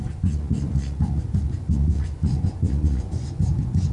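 Marker pen writing on a whiteboard: faint, irregular short strokes.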